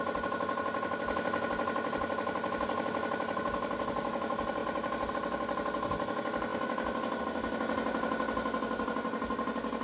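Belt-driven twin-cylinder piston air compressor with its electric motor, running steadily with a fast, even pulsing. It is on a test run after a leaking fitting that kept it from building pressure was sealed with Teflon tape.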